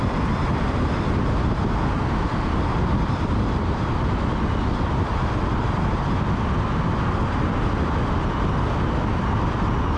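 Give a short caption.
Steady road and tyre noise of a car cruising through a motorway tunnel, heard from inside the car.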